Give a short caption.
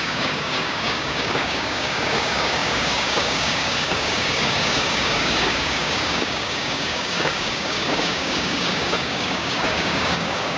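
Passenger coaches of a train rolling past close by.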